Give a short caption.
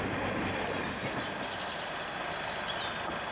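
Steam train of coaches running past, its wheels clattering over the rail joints.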